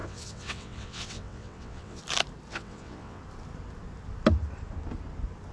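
Beehive being worked by hand: scattered clicks and scrapes of wooden hive parts, then one sharp knock with a thump about four seconds in, over a low steady hum with honeybees buzzing.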